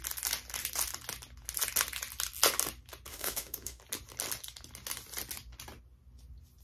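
Clear plastic wrapper of a sticker pack crinkling and crackling as it is handled and opened. The crackles are dense for about six seconds, then thin out to a few faint rustles near the end.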